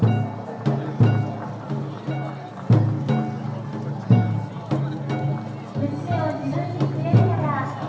Festival floats are raced though crowds of spectators.
福岡県, 日本, 1 August